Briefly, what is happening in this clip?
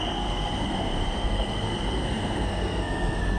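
Pune Metro electric train pulling in alongside the platform and slowing: a steady running rumble with a high whine from its traction motors that falls slowly in pitch as the train decelerates.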